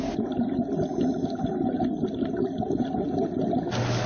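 Scuba regulator exhaust bubbles heard underwater: a muffled, low, irregular crackle and rumble.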